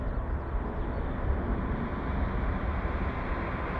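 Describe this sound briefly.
Boeing 787-9 jet airliner on its take-off roll, its engines at take-off thrust: a steady deep rumble growing louder.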